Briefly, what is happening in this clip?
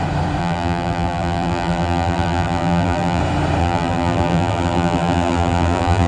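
Shantui DH17 crawler bulldozer's diesel engine running steadily while it works.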